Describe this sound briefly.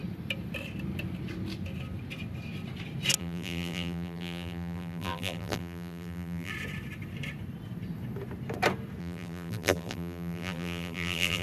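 Irregular small metallic clicks, taps and short rattles as welding wire is threaded from its spool into a MIG welder's wire feeder and the feeder's rollers and tension arm are handled, over a steady low hum.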